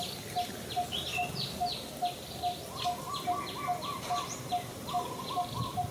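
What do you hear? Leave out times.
Wild birds calling in the trees.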